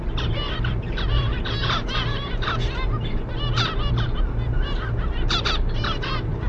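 Zebra finches calling, a busy run of short nasal chirps and beeps, several a second, over a steady low hum.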